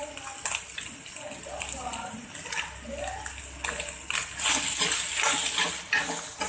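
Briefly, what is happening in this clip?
Steel ladle scraping and stirring red chillies, grated coconut and whole spices as they roast in a pan, with a light sizzle.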